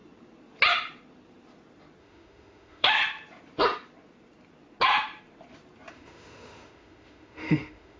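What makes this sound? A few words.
dog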